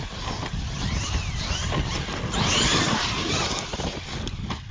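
Traxxas XRT RC truck's Hobbystar 5692 brushless motor whining up and down in pitch as the truck accelerates and backs off on loose dirt, over a steady rush of noise.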